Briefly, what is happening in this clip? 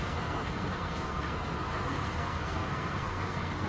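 Steady engine and tyre noise of a car, heard from inside its cabin while it drives along.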